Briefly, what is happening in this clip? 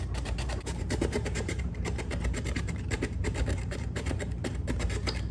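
A carrot being grated on a handheld plastic grater.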